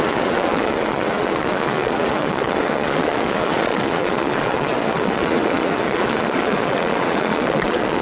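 Small mountain stream running steadily over rocks and around fallen logs, a constant rushing of water. Two short sharp clicks stand out, one about halfway through and one near the end.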